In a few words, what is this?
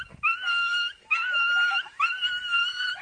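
dog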